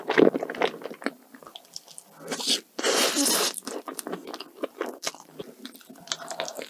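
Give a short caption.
Close-miked eating sounds from slices of cake and cheesecake taken off a spoon: wet chewing, lip smacks and crackly little bites.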